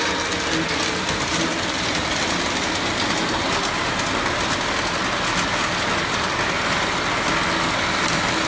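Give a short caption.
HO-scale model train running on layout track.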